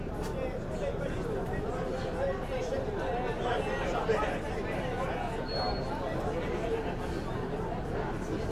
from/behind window, Novigrad, Croatia - summer morning, trumpet
high summer, bright lights ... below the window murmur of people at the cafe and restaurant, trumpet comes from one of the sealing boats